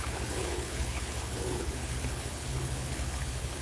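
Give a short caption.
A steady low hum throughout, with faint, scattered small clicks and rustles from gloved hands handling a silicone resin mold and its tools.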